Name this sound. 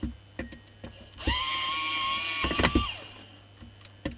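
electric drill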